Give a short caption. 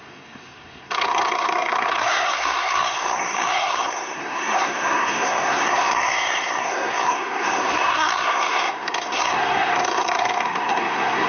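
Ryobi belt and disc sander running, with dry Osage orange wood grinding against the abrasive as a walking-stick blank is shaped.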